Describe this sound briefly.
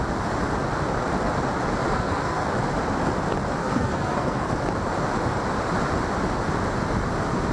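Steady rush of wind over the onboard camera's microphone of an FPV model aircraft in flight, with no distinct motor tone standing out.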